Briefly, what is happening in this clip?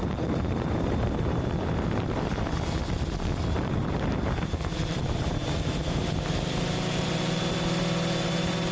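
Multicopter drone's electric motors and propellers whirring steadily, heard from the drone's own camera, as it comes down low over the grass.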